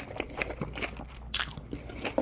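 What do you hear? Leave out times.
Close-miked eating: a steady run of crunchy, wet chewing and biting.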